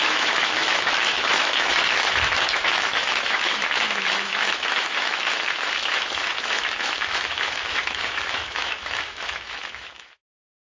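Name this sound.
audience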